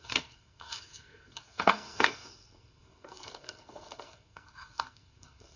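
Paper and card stock being handled and pressed down on a craft desk: a few brief rustles and taps, then a longer soft rustle about three seconds in.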